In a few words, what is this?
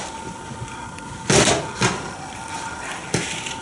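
fabric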